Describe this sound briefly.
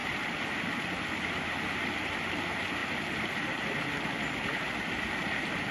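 Waterfall rushing steadily, an even, unbroken noise of falling water close by.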